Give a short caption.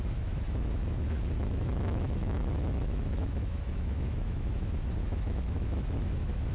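Radio-controlled Extra 300S aerobatic model plane in flight: a loud, steady rush of engine, propeller and wind noise with a heavy low rumble.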